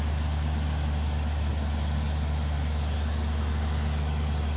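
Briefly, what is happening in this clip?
Borewell drilling rig's engine running steadily under load while boring the well: an even, deep drone with a hiss over it.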